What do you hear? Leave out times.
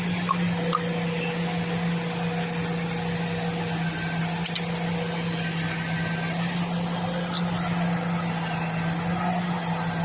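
Diesel engine of a grapple-loader truck running steadily with a low drone while it powers the hydraulic knuckle boom loading tree branches.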